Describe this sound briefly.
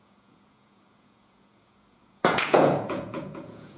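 Straight pool break shot on a pool table.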